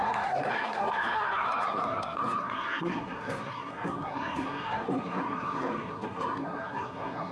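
Spectators at a youth football game shouting and calling out, many voices overlapping; loudest at the start, then dying down.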